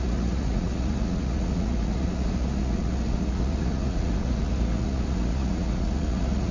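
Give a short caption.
Helicopter cabin noise in flight: the steady, loud drone of the engine and rotor, with a few faint steady whining tones over it.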